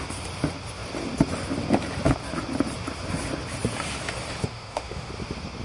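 Foam packing sheet crinkling and rustling as it is pulled out of a cardboard box, with irregular small crackles and light knocks of handling that ease off near the end.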